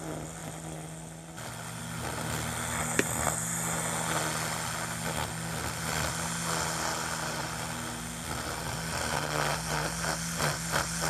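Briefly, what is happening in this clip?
Ryobi 40V battery string trimmer running with its spinning line cutting through tall, overgrown centipede grass.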